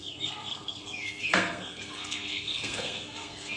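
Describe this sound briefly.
A flock of young Australorp chickens peeping and chirping continuously in a dense high chatter, with an occasional louder single call. A steady low hum runs underneath.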